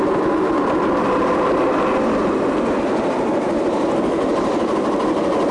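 Ride-on live steam miniature train running along its track, heard from aboard: a loud, steady rumble and clatter of the wheels on the rails.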